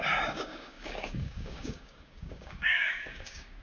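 Two short, harsh, caw-like calls about two and a half to three seconds apart. Between them are a few soft knocks and scuffs, like footsteps on concrete rubble during a climb.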